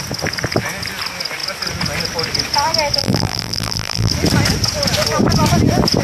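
Indistinct voices of a group walking on a dirt forest trail, with their footsteps, over a steady high insect trill that pulses several times a second. The voices rise again near the end.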